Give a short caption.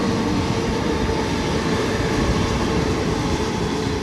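Electric suburban trains on the line: several steady motor tones over a rumble of wheels on rail.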